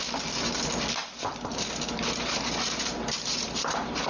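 Aluminum foil crinkling and crackling as hands press it into and around a springform pan.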